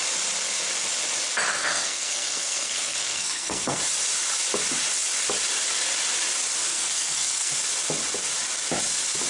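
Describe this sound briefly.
Chili sauce and green chili sizzling in hot oil in a frying pan, a steady hiss.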